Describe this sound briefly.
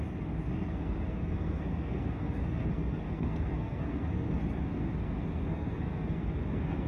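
Steady running noise of a train heard from inside the carriage: rumble and rail noise under a constant low hum.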